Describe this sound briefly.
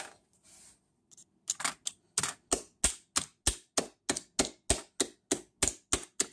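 A series of sharp clicks and knocks.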